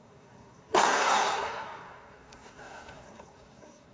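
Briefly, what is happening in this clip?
Two gunshots from a Tippmann M4-22 semi-automatic .22 LR rifle.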